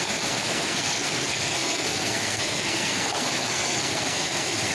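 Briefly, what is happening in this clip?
Shallow rocky stream rushing steadily over stones.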